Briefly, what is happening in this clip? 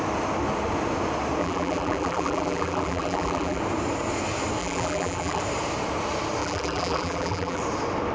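Steady running noise inside an MTR M-Train (Metro-Cammell EMU) car.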